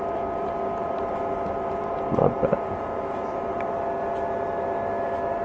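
Steady hum made of several constant tones, with no change in pitch, briefly broken by a short louder sound about two and a half seconds in.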